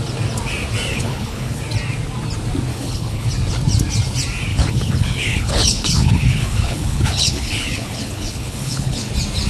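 Bird calls, short chirps every few seconds, over the close clicks and smacks of people chewing and eating with their hands.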